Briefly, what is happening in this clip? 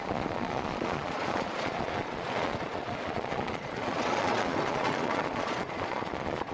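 Wooden roller coaster train rumbling and clattering along its track at speed, with wind rushing over the microphone.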